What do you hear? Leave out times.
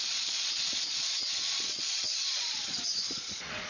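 Handheld electric angle grinder with a thin cutting disc cutting through a metal bar. The motor's whine dips in pitch as the disc bites and rises again as it eases off.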